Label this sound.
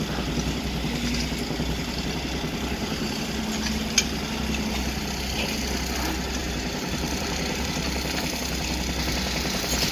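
excavator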